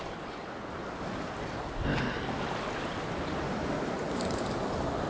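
Surf washing around a wader standing in shallow Gulf water, with wind buffeting the microphone; the water noise swells louder about two seconds in.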